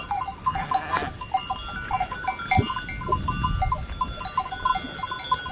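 Bells worn by a grazing flock of sheep and goats, clinking irregularly and steadily, with a short bleat about a second in.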